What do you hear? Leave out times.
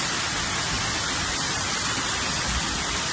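Steady hiss of heavy rain and rushing floodwater.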